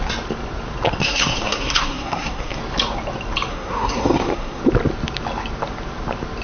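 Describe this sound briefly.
Close-miked chewing and crunching of crispy fried chicken, with many sharp crackles and wet mouth sounds.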